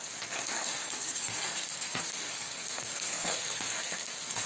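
Heavy rain falling: a steady hiss with scattered sharp drops.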